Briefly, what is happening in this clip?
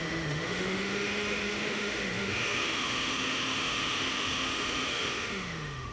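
Oster blender running with water in its glass jar after a new blade assembly and coupling were fitted.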